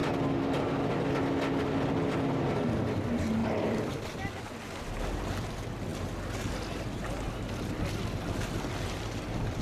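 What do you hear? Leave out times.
Passenger ship's engine droning steadily as the boat cruises, heard from the deck.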